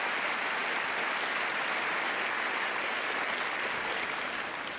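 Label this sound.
crowd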